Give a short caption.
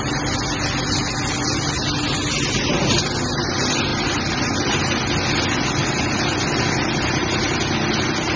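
Steady machinery noise of an ABS plastic sheet extrusion line running, even throughout, with a few faint steady hums beneath it.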